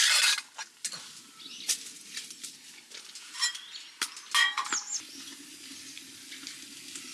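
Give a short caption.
Camp cooking sounds: metal pan, plate and utensils clinking and knocking.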